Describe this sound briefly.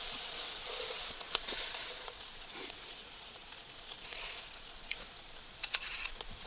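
Rack of spare ribs sizzling on a charcoal grill: a steady hiss with scattered sharp crackles.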